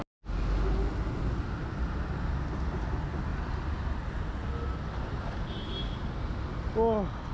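A steady low rumble of wind buffeting the microphone, mixed with road traffic noise, broken once by a split-second dropout near the start. A voice is heard briefly near the end.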